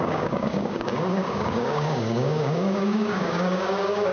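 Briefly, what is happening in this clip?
Rally car engines at full throttle.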